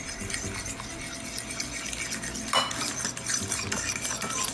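Fork whisking beaten eggs in a ceramic bowl: a fast run of scraping and tapping against the bowl, with one louder clink of the fork on the bowl a little under three seconds in.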